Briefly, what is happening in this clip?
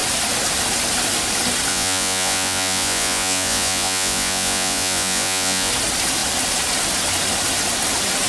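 Steady hiss of running water, even and unbroken.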